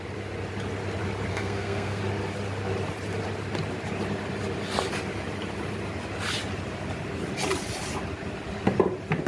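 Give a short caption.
A cardboard product box being opened and handled: scattered scrapes, rustles and knocks.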